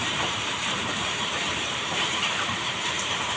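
Hail falling heavily: a steady, dense hiss of noise with no break.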